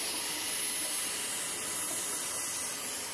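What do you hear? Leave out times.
Vacuum cleaner running steadily with a high whine as its nozzle sucks loose rust and dust off a rusty comb binding machine.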